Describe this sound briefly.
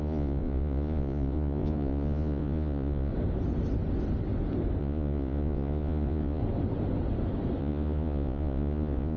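Steady low rumble of a car driving on an expressway: road and engine noise at an even level.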